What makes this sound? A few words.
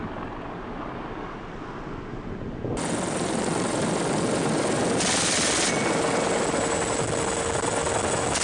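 helicopter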